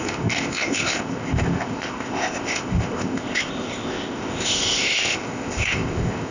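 Close-up handling noise: scattered light clicks and taps from a lip crayon and fingers, with a brief rustle about five seconds in.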